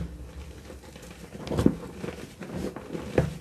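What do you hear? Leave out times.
Hands crushing and squeezing dry gym chalk blocks into loose powder: continuous soft, crumbly crunching with a sharp crack now and then as a firmer lump breaks.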